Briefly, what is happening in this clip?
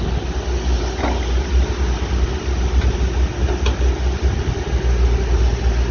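Diesel engines of two crawler excavators, a Volvo and a Caterpillar 320D, running steadily as they dig, a low hum with a few faint knocks from the work.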